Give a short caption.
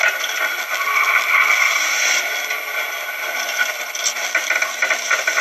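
In-cabin sound of a Holden Rodeo ute with a swapped-in C20LET turbocharged 2.0-litre four-cylinder engine, driven hard around a race track, heard thin and muffled with no bass.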